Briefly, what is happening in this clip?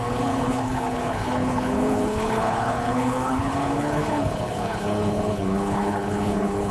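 Acura NSX's mid-mounted V6 heard from inside the cabin, driven hard through an autocross course: the engine note climbs and drops again and again as the driver accelerates, shifts and lifts for corners.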